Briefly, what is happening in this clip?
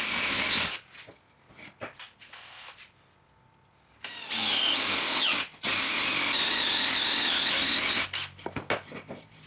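Cordless drill boring three holes through a hardwood block with Forstner bits.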